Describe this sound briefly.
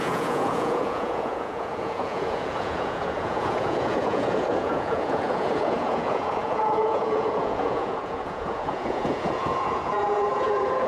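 An Ōigawa Railway steam locomotive approaches and passes close, hauling passenger coaches.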